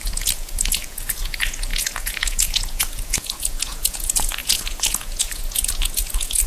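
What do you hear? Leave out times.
Pomeranian eating soft fresh-cooked dog food from a ceramic bowl: close, wet chewing, smacking and licking sounds.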